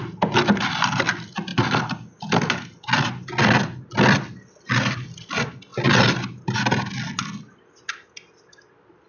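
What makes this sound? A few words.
frost scraping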